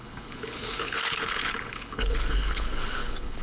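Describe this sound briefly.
Close-miked eating sounds.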